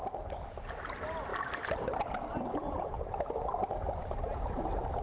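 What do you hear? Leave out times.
Steady low rumble of wind and water on the soundtrack of boat-at-sea footage, with faint, indistinct voices underneath.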